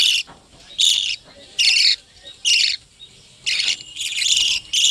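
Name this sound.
budgerigar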